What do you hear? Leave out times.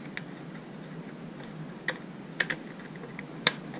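A screwdriver and small screws clicking and tapping against a motorcycle headlight's metal bezel and a plastic fly screen as the screen is fitted. The clicks come irregularly, in a few clusters of quick taps.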